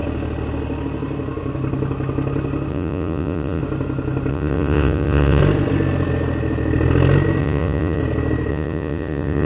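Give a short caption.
A truck engine running and revving up and down in slow swells.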